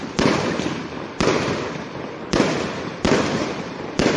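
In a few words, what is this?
fireworks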